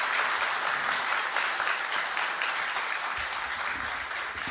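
Audience applauding, many people clapping together; it eases off slightly near the end.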